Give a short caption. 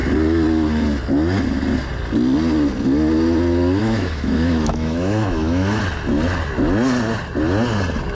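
Off-road motorcycle engine revving up and down over and over as the throttle is rolled on and off.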